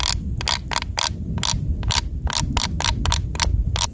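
A stick rubbed across the teeth of a cow jawbone, played as a rasp-like rattle: a quick, uneven run of dry clicks, about five a second, as the stick catches on tooth after tooth.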